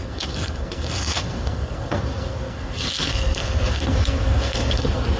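Honey bees buzzing around their hive, a faint steady hum, with a few light clicks and knocks scattered through it.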